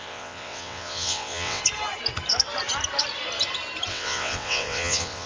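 Basketball being dribbled on a hardwood court, with short squeaks from the floor and a murmur of voices in the arena.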